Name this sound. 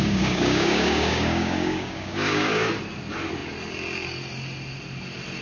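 vehicle engine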